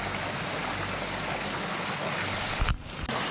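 Shallow rocky stream rushing over boulders and small cascades, a steady rush of water. About two and a half seconds in it breaks off with a brief low thump and picks up again.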